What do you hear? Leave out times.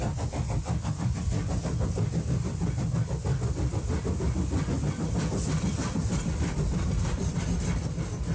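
A train running.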